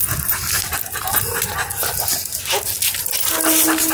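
Two Rottweilers panting as they walk on leash and scramble up onto a concrete bench, under a low rumble that is strongest in the first second or so. A held whine-like tone comes in near the end.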